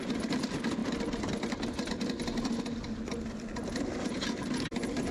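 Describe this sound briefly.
Electric off-road bike ridden fast, with wind rushing over the microphone and the knobby tyres rumbling under a steady hum.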